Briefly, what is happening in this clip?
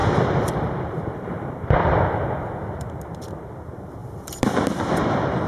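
Aerial firework shells bursting.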